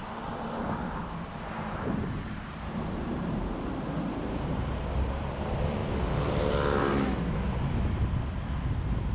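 Road traffic noise with wind rumbling on the microphone while driving along a city street. About six to seven seconds in, a passing vehicle's engine gets louder and rises in pitch, then fades.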